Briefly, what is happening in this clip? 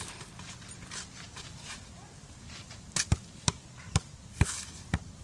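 A ball kept up with one foot from a sitting position.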